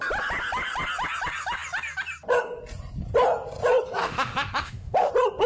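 Dog barking and yapping: a fast run of short high yelps, about five a second, then more barks after brief pauses.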